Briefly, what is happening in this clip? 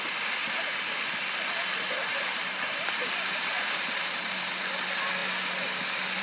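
Steady outdoor hiss with faint, indistinct distant voices.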